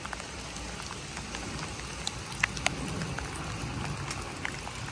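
Light rain: scattered, irregular drop ticks over a steady low outdoor rumble.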